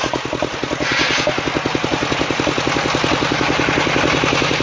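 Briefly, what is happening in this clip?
Engine-driven circular sawmill (mesin serkel) running under load as its blade rips a waru log into battens.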